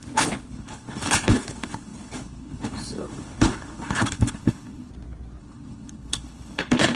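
Packing tape on a cardboard shipping box being slit with a knife and the box's cardboard flaps pulled open. It comes as a series of short rips and knocks, loudest about a second in, with another cluster near the end.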